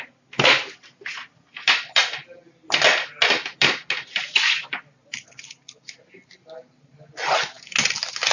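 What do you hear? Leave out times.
A sealed hockey card box being unwrapped and opened by hand: irregular bursts of tearing and crinkling plastic wrap, and cardboard being scraped and handled. Now and then a sharper knock comes as a metal tin is handled.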